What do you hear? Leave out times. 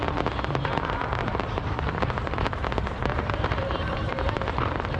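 Fireworks display going off: a steady, dense crackle of many rapid small pops and bangs.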